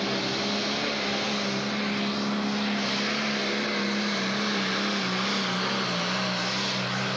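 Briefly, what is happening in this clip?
Pro Stock pulling tractor's turbocharged diesel engine running flat out under load as it drags the sled.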